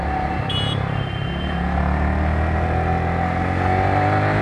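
Yamaha R15 V3's 155 cc single-cylinder engine running under way, its pitch rising slowly as the motorcycle gathers speed. A brief high-pitched tone sounds about a second in.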